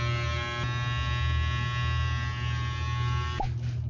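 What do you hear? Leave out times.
Electric hair clippers running with a steady buzz while trimming close around the ear and back of the head.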